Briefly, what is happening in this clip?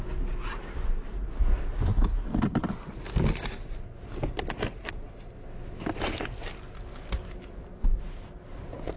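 Someone rummaging through gear and packaged food and setting things down: irregular knocks and clunks, with the crinkle and rustle of plastic and paper packaging.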